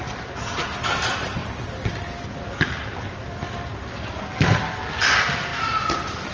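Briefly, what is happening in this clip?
Futsal ball kicked during play: a few sharp thuds.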